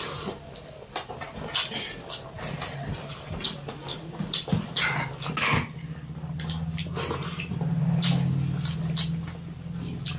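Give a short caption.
Close-up eating sounds: fingers mixing rice on steel plates, chewing and lip smacks.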